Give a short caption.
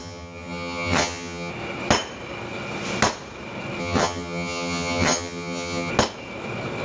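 Hand forging.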